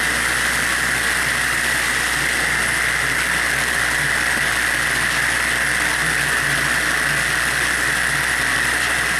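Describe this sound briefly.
Vibratory bowl feeder running steadily: the hum of its vibratory drive under a constant rattle of plastic caps vibrating along the stainless steel bowl and discharge track.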